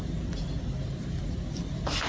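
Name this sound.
room rumble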